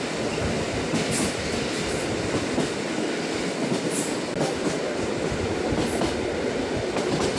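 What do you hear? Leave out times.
Limited express train heard from inside the carriage at running speed: a steady rumble of wheels on the track, with irregular clicks and knocks from the rails.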